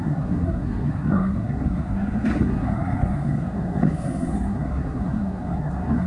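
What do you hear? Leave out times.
Recovery truck's engine running at idle, a steady low hum.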